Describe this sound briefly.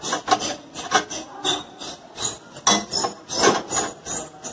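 Allen key turning countersunk screws into a metal luggage-carrier plate: a run of short, irregular metallic scrapes and clicks.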